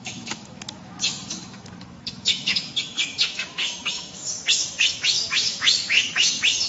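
Infant macaque crying in a rapid run of short, high-pitched squeaks, a few at first, then about three a second and louder toward the end.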